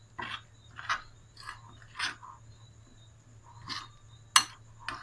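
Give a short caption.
A metal spoon scraping and clinking against a ceramic bowl in irregular strokes, stirring flour and water into a thick batter.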